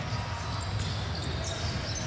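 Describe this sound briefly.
Basketball game in a large gym: the ball bouncing on the court amid players' footwork, with players' voices in the background.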